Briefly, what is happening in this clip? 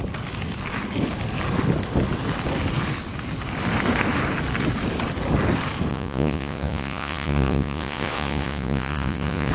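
Mountain bike riding fast down a gravel and dirt trail: wind buffets the action camera's microphone over the rumble of tyres on loose gravel, with scattered knocks and rattles from the bike over bumps.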